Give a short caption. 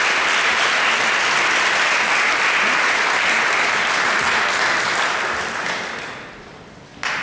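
Audience applauding steadily.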